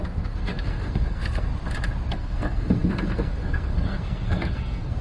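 Scattered light metallic clicks and ticks of hand tools working a rusted bolt loose from a jon boat's hardware, over a steady low rumble.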